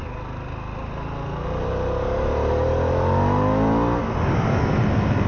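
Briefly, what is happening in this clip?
Harley-Davidson Pan America 1250's V-twin engine pulling hard on the road, its pitch climbing several times as it revs up through the gears, over a steady rush of wind.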